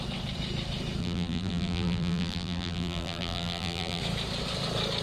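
Proton Wira 1.5's four-cylinder engine idling steadily, with the rough running noise of a worn alternator bearing coming from the front of the engine.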